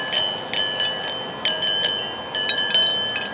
Niederrieden, Deutschland - Cows
Cows, Countryside, bells Traffik noise
Niederrieden, Germany, 7 August 2012, 07:00